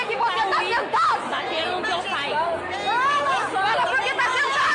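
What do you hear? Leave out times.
A crowd of many people talking and shouting over one another in a reverberant church hall: the uproar of a scuffle breaking out in the congregation, heard through a phone recording.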